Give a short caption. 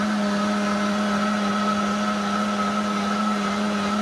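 Vitamix blender motor running steadily through a thick chocolate kale smoothie of banana, apple, carrot, kale, peanut butter and almond milk.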